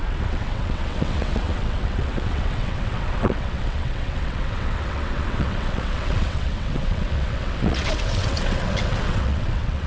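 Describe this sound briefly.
Car driving on an unplowed, snow-packed street, heard from inside the cabin: a steady low rumble of tyres and road noise.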